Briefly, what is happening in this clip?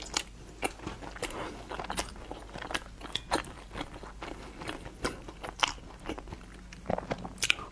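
A person biting and chewing crunchy fried food: a dense, irregular run of sharp crunching clicks.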